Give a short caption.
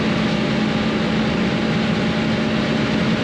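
Stock Honda Civic Type R FN2's naturally aspirated K20 four-cylinder engine at full throttle in top gear above 200 km/h, heard from inside the cabin: a steady high-rpm drone whose pitch creeps slowly up as the car gains speed, under heavy wind and tyre noise.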